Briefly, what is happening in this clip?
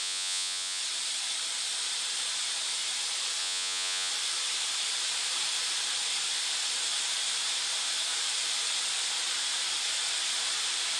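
Two steam generator irons, a new Tefal Express Anti Calc and an older model, blasting steam from their soleplates at the same time.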